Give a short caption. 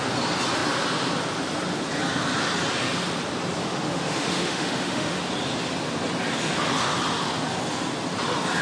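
Machinery of a poultry processing line and its overhead shackle conveyor running, a steady loud din, with indistinct voices under it.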